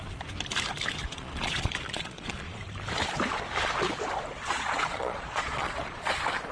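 Thin plastic bag crinkling as a caught fish is put into it, then, about two and a half seconds in, louder irregular rustling and swishing of footsteps pushing through tall grass and water plants on marshy ground.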